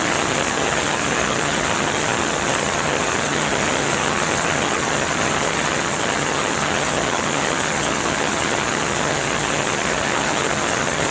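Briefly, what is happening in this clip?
Steady, even rush of wind over a camera mounted outside on the wing of a Cessna 205 in flight, with the engine and propeller drone faintly beneath it.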